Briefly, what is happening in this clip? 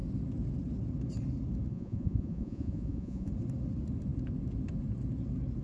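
Steady rumble of jet airliner cabin noise during the descent on approach: engine and airflow noise, heaviest in the low range and unchanging.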